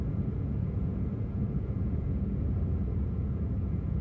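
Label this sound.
airliner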